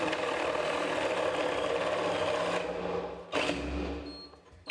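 DeWalt cordless reciprocating saw cutting into the wooden bottom of a wall cabinet. One long cut ends about three and a half seconds in, then there are two short bursts.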